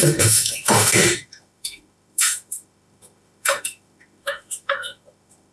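Hands working a RAM stick in a desktop motherboard's memory slot. A second and a half of handling noise is followed by scattered faint plastic clicks and ticks as the module and slot are worked.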